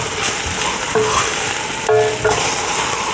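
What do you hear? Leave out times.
Chicken halves and chopped onion sizzling in hot oil in a stainless steel pot as they are seared to a light golden colour. A wooden spoon scrapes and knocks against the pot while turning the pieces.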